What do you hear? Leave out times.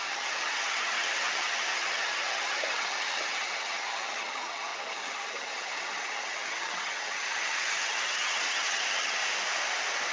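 Steam hissing steadily from a J94 'Austerity' 0-6-0 saddle tank steam locomotive.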